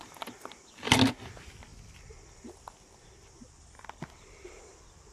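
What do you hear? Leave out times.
Footsteps crunching over a beach bed of loose shells.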